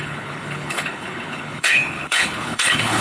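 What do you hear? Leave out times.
Sharp metal clinks and taps from work on a motorcycle monoshock and its coil spring in a homemade steel-plate and threaded-rod spring press.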